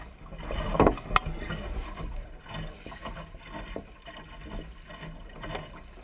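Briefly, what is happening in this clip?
Water slapping and splashing against the hull of a small sailing dinghy under way, with wind rumbling on the microphone.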